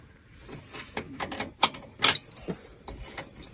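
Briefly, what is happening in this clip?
Irregular sharp metallic clicks and taps of a wrench working a bolt on a truck's aftermarket upper control arm in the front suspension.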